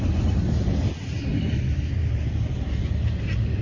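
Double-stack intermodal container train rolling past at close range: a loud, steady rumble of steel wheels on rail and well cars passing.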